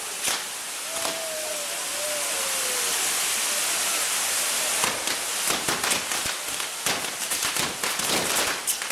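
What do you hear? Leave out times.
Maltese ground-firework wheel (nar tal-art) spinning under the thrust of its fountains, which give a dense, steady hiss.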